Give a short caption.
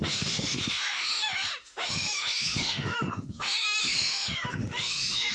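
Cats yowling at each other in a fight standoff: about five long, wavering caterwauls one after another with only short breaks.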